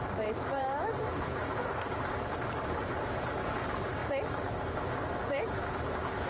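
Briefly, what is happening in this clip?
Air-mix lottery draw machines running: a steady rushing whir of their blowers, which keep the numbered balls tossing inside the clear chambers.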